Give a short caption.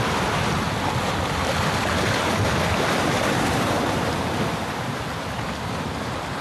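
Sea surf on a rocky shore: waves washing and breaking in a steady rush that swells and ebbs a few times.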